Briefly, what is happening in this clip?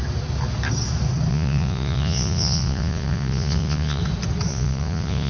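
Insects (crickets) buzzing steadily.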